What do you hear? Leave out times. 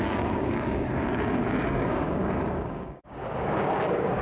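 Hornet fighter jet's engines running loud and continuous through a display pass, the pitch shifting as it manoeuvres.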